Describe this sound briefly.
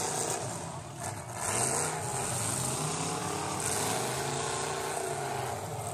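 Several demolition derby cars' engines running and revving together, their overlapping notes rising and falling in pitch.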